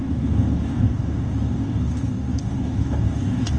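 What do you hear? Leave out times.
Steady low road and engine rumble inside a moving car's cabin.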